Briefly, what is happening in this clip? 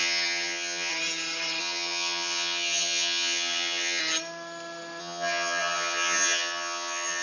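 Circular saw blade of a combination woodworking machine ripping a wood plank: a steady machine whine with the hiss of the blade cutting.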